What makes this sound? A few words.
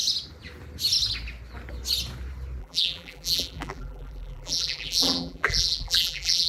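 bird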